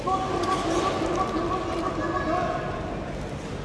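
A sumo gyoji (referee) giving his high, drawn-out chanted call to the grappling wrestlers during the bout, held for nearly three seconds.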